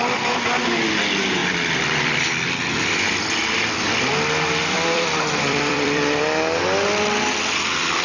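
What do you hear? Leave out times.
Engines of four-cylinder demolition derby cars revving, their pitch climbing and dropping again and again, over a steady din of running engines.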